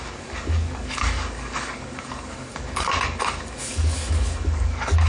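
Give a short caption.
Hands pressing and smoothing a paper panel down onto a folded card stock card on a table: soft paper rustles, scattered light taps and clicks, and dull thumps as the palms press down.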